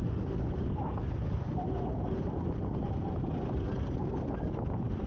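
Wind rushing over a helmet-mounted camera microphone on a moving motorcycle, with the bike's engine and road traffic underneath as a steady, loud din.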